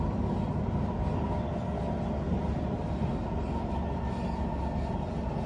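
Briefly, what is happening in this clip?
Kawasaki C151 metro train heard from inside the car while cruising: a steady running rumble with a constant motor whine.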